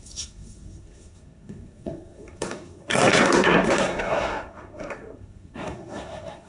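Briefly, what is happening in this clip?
Painting supplies handled on a wooden table: a plastic paint palette and brushes set down and moved, giving scattered knocks, clicks and rustles.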